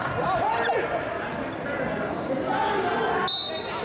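Spectators shouting across a gym, over thuds of wrestlers on the mat. Near the end comes a short, shrill referee's whistle blast signalling the fall (pin).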